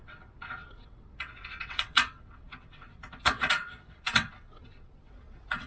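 Small metallic clicks and scraping as slot-nut inserts are handled and slid in an aluminium mounting rail, with a few sharper clicks around the middle.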